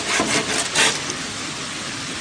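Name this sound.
knife on bamboo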